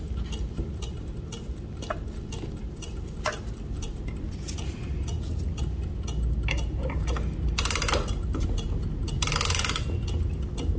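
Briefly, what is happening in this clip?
Antique French carriage clock's mainspring being wound with a key.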